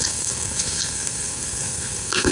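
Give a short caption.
A sticker packet handled with faint crinkles.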